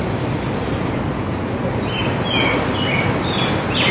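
A bird's short high chirps, each dropping in pitch, one near the start and a run of several from about halfway through, over a steady low outdoor rumble.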